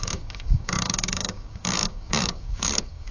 Sound effects > Vehicles
Ford 115 T350 - Radios knob
Van, France, Vehicle, 2025, SM57, Mono, T350, August, FR-AV2, Ford-Transit, Tascam, Single-mic-mono, 2003-model